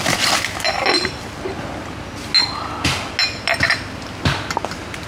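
Small glazed clay teapot clinking as it is handled: a series of sharp, irregularly spaced clinks, each with a short bright ring.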